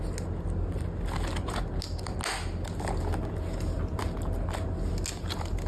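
Clear plastic ring binders being handled: pages flipped, a binder lifted and opened, giving scattered irregular clicks, taps and plastic crinkles.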